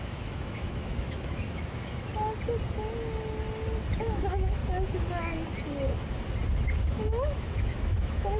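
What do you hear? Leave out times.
Wild parrots calling in short, scattered calls.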